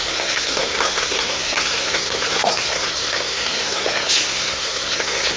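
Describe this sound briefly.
Chicken wings deep-frying in a wide pan of hot oil: a steady, dense sizzle and crackle of bubbling oil.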